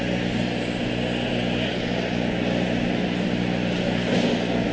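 Steady arena background noise: an even, pitched hum with a constant hiss over it, and no distinct knocks or voices standing out.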